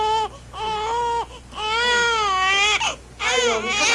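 An infant crying: four long, high wails in a row, each with a short catch of breath between.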